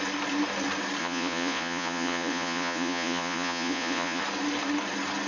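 Stand mixer motor running steadily as its dough hook kneads sticky yeast dough in a metal bowl. The hum has an even, rhythmic pulse.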